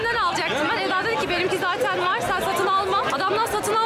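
Crowd chatter: many people talking over one another at once, steady throughout.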